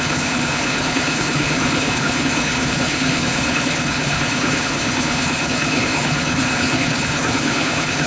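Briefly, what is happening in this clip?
Honda 5.5 hp small engine running steadily on HHO gas and rubbing-alcohol vapour.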